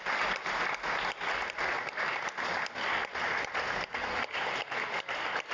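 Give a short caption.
Audience applauding: a few scattered claps.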